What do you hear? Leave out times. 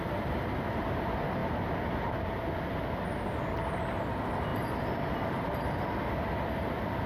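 Waterfall roar.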